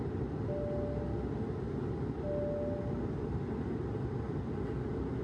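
Steady, low cabin noise inside an Airbus A220-300 in flight, heard from a window seat beside its Pratt & Whitney PW1500G geared turbofan: engine and airflow noise together. Two brief steady tones sound about a second and about two and a half seconds in.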